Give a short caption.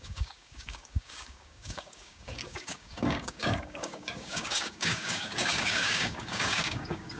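Footsteps of a person walking over grass and rough ground.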